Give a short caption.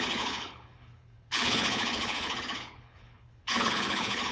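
Simulated rapid-fire gunfire for a toy gun fight.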